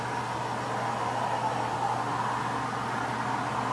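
Steady background hiss with a low, even hum underneath.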